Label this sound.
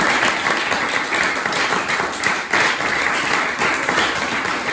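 applause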